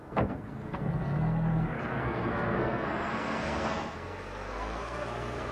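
Car engine and road noise from a car driving along a street. The sound builds about a second in, is loudest from about two to four seconds in, then eases slightly.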